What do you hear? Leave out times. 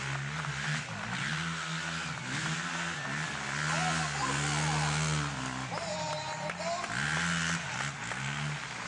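A sport quad bike's engine revving up and down again and again as the ATV spins and throws up sand.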